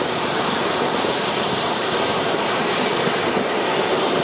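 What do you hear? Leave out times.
Several ground firework fountains burning at once, a steady hissing rush of spraying sparks that grows a little louder as more fountains join.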